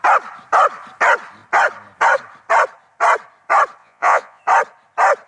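Belgian Malinois police dog barking steadily at a decoy, about two barks a second, in a trained bark-and-hold ('Verbellen'): the dog holds the suspect in place by barking without biting.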